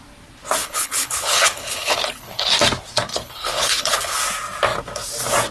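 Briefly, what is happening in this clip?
Paper and card being handled by hand: irregular rustling and rubbing as glued tabs and a patterned paper strip are pressed down onto a card box.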